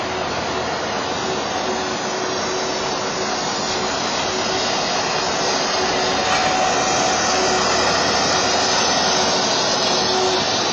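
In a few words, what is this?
ice resurfacer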